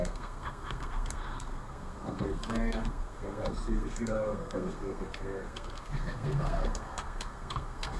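Computer keyboard keys clicking in short irregular runs, as used for editing shortcuts, under faint talking voices.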